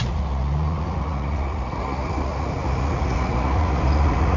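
Tractor engine running as it drives across a level crossing, its low hum growing louder toward the end over general road traffic. There is a single sharp click just after the start.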